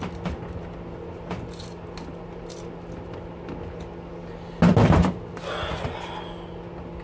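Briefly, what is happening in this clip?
Steel tool being struck and levered into the copper windings of a small electric motor stator held in a bench vise, cutting the windings out.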